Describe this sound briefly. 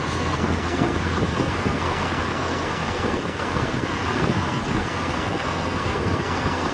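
A small motor launch's engine running under power as the boat pulls away.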